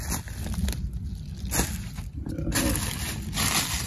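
Footsteps crunching and rustling through dry fallen leaves, in irregular steps.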